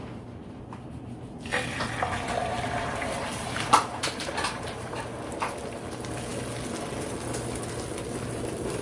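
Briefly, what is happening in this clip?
Beaten eggs go into hot oil in a nonstick frying pan and sizzle.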